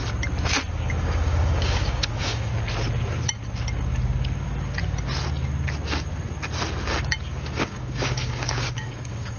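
Close-up eating sounds: sweet potato vermicelli noodles slurped and chewed, many short wet smacks and clicks, with chopsticks tapping the bowl. A steady low rumble runs underneath.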